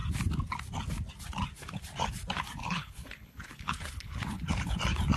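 French bulldog puppy making many short sounds in quick succession.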